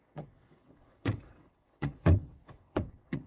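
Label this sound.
handled objects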